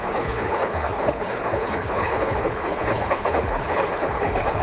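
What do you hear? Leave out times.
Train running along the track, its wheels clattering steadily over the rails.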